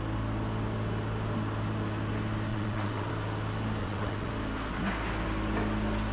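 A steady low machine hum with a few steady tones over it, and some faint light ticks partway through.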